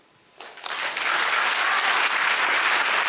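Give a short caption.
A violin's last note cuts off.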